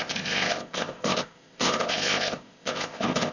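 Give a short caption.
Mercedes-Euklid Model 29 mechanical calculator's proportional-lever mechanism clattering as it is cycled through subtraction, its toothed racks and gears moving.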